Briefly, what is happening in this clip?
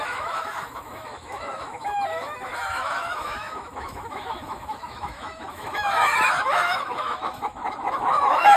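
A flock of chickens, roosters among them, clucking and calling in complaint.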